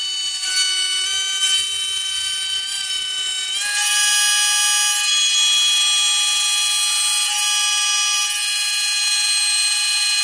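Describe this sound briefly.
End mill on a CNC-converted Bridgeport Series 1 milling machine cutting a magnesium plate.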